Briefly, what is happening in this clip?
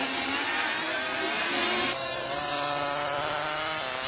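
Small engines of several remote-control racing motorcycles running around a track, overlapping engine notes that rise and fall in pitch as the bikes pass.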